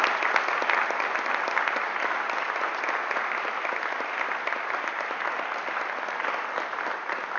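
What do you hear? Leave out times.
Large audience applauding.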